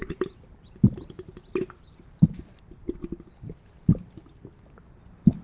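A man gulping liquid straight from a glass bottle: four loud swallows about a second and a half apart, with small gurgles and clicks between them.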